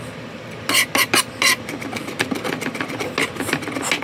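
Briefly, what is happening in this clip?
Knife blade chopping garlic on a plastic cutting board.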